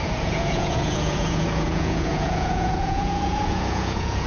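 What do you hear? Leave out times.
Go-kart engine heard from on board, running hard.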